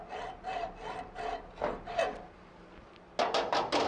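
Hacksaw cutting into a soldered copper pipe joint held in a vise, even back-and-forth strokes about three a second with the blade ringing, deepening a slot that is not yet deep enough to peel the joint open. The sawing stops about two seconds in, and near the end come several loud sharp metal knocks.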